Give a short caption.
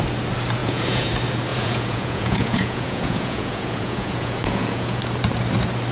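A few light knocks and clicks from handling the camera and the spiral sketchbook, over a faint low steady hum.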